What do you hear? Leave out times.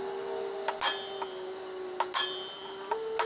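Automatic (spring-loaded) centre punch firing into an aluminium bar: five sharp snaps, each with a brief metallic ring, as hole positions are marked. A faint steady hum runs underneath.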